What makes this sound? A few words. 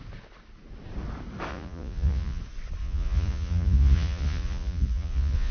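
wind noise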